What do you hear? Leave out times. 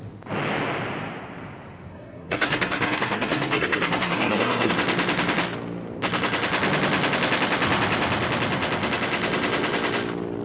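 Machine-gun fire in long bursts of rapid, evenly spaced shots, broken by brief pauses, as heard on an old film soundtrack.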